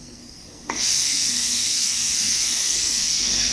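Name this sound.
spray gun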